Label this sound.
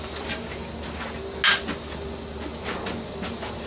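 object impact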